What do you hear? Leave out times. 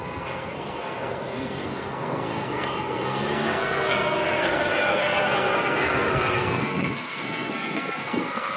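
Radio-controlled P-51 Mustang scale model flying overhead, its motor and propeller droning steadily.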